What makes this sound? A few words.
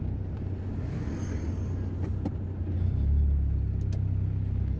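car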